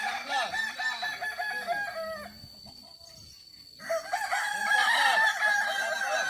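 Several kukuak balenggek roosters crowing over one another, their long crows broken into quick repeated syllables, about five a second, in the stepped style of the breed. The crowing drops away for about a second and a half midway, then starts again, louder.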